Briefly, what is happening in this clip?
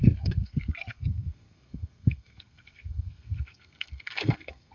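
Irregular low thumps and knocks on a small wooden boat as someone crouches in it handling things on its floor.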